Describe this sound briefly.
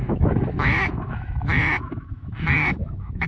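Mallard duck calls blown in the blind to work birds that are landing.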